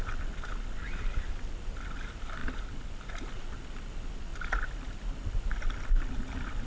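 A hooked fish splashing and thrashing at the surface beside a small boat, in short irregular bursts over a steady low rumble.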